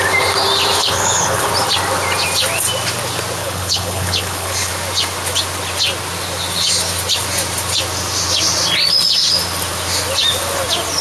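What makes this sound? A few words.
songbird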